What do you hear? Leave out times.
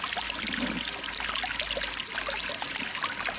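Water from a small fountain splashing and trickling.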